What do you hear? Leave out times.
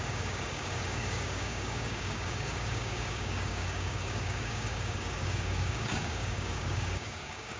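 Boat engine running steadily at low speed with a low hum.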